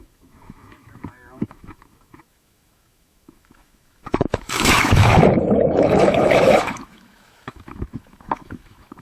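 A scuba diver jumping off a boat into a lake: a loud splash about four seconds in, then rushing, bubbling water over the submerged microphone for about two and a half seconds before it dies away.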